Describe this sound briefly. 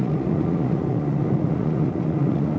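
Steady cabin noise inside a Boeing 747-200 during its climb: a low jet-engine drone with airflow hiss heard through the fuselage.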